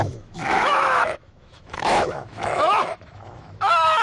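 Several short bursts of a man's yells and groans, mixed with a small dog's growling and barking.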